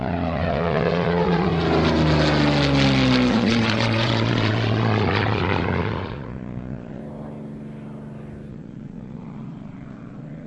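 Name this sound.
propeller aircraft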